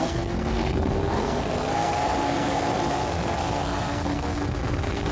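Modified, nitrous-fed C5 Corvette Z06 LS6 V8 pulling hard at full throttle, heard from inside the car. Its pitch shifts with gear changes near the start and about one and a half seconds in, then holds a steady high drone over road and wind noise.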